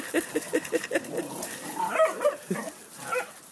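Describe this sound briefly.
Dogs in rough play giving a rapid run of short barks.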